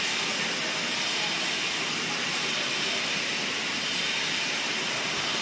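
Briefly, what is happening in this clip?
Bottle washing, filling and capping line running: the rotary machine and its conveyors make a steady, even mechanical din with a hiss, unchanging throughout.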